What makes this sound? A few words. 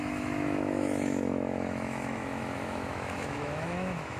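engine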